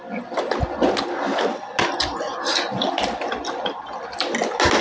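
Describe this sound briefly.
A child chewing pizza close to the microphone.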